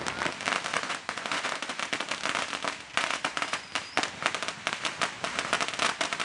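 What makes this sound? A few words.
firecrackers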